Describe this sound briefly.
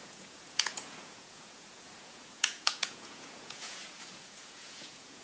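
Plastic bag being rustled: scattered sharp crinkles and clicks.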